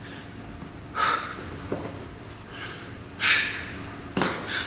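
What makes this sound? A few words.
breathing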